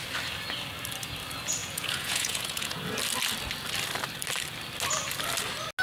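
Live giant river prawns being handled in a plastic colander: their shells and claws click and rustle against each other and the plastic, with two sharper clicks about three and four seconds in.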